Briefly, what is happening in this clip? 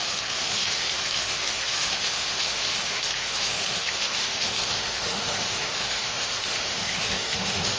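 Hailstorm: rain and hail falling steadily on leaves and the ground, a dense, even patter of many small impacts.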